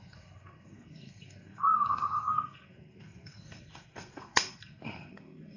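Small birds chirping in the background, with a brief high-pitched whine lasting about a second about one and a half seconds in. A few sharp clicks near the end come from small metal parts being handled as the pressure gauge is fitted back onto a PCP air rifle's carbon-fibre air tank.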